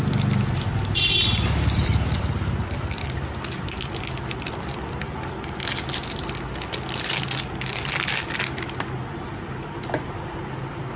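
Clear plastic wrapping on an ink bottle crinkling and tearing as it is pulled open by hand, with scattered crackles and clicks. A steady low hum runs underneath.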